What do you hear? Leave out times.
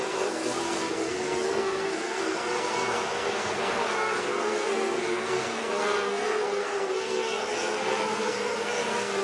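A field of Super 600 micro sprint cars racing on a dirt oval, their high-revving 600cc motorcycle engines running together in a loud, continuous engine note whose pitch wavers up and down.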